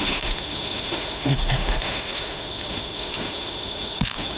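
Chimpanzees at stone nut-cracking: a single sharp knock of stone on nut near the end, and a few brief soft chimpanzee calls about one and a half seconds in, over a steady high insect drone.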